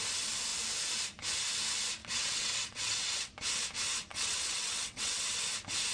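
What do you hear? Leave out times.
CO2 laser cutter cutting 4 mm wood.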